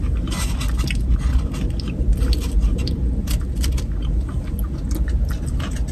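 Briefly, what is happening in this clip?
A person chewing food close to the microphone: many soft wet mouth clicks and small crunches, over a steady low hum.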